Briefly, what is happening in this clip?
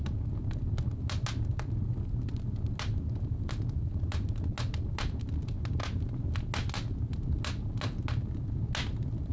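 Birch logs burning in a fireplace, crackling with irregular sharp pops and snaps, some single and some in quick clusters, over a steady low rumble.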